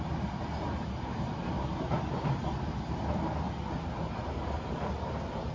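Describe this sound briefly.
SMRT Kawasaki C151 metro train running along the line, heard from inside the carriage: a steady rumble of wheels on rail and running gear.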